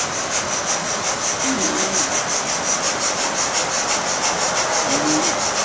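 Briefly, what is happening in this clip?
Breath of Fire yoga breathing.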